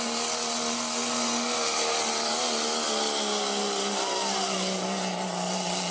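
Ford Super Duty diesel pulling truck at full throttle hauling a sled: the engine drones at one steady pitch under a loud rushing hiss. The pitch sags a little about four seconds in as the pull goes on.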